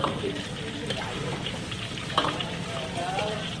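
Teochew spring rolls (chả giò Triều Châu) wrapped in bean-curd skin sizzling steadily as they deep-fry in a wok of hot oil, with a metal ladle turning them and a few sharp clicks of the ladle against the wok.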